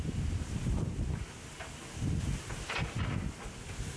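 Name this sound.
steam locomotive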